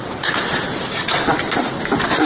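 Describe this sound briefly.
Two Labrador puppies scuffling in a newspaper-lined cardboard box.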